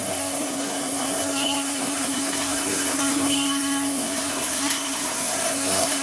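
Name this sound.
machinery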